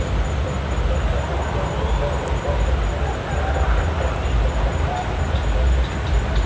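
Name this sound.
insect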